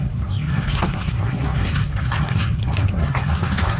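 Wind rumbling on the microphone, with light splashing from bare feet wading through shallow water.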